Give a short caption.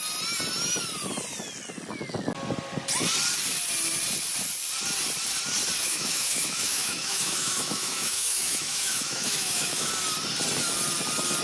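Electric angle grinder whining as its disc grinds and sands wood turning on a lathe, its pitch wavering up and down as the load changes, over a rough grinding hiss.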